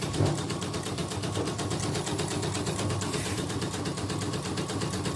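Yoko portable embroidery machine running with its housing off, stitching on a test run after repair: a rapid, even mechanical clatter from the exposed needle bar and gears over a steady low motor hum.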